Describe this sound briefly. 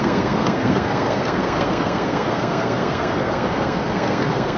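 Steady rain falling.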